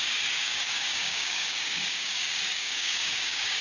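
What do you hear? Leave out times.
GWR 9400-class pannier tank locomotive 9466 hissing steam steadily as it runs.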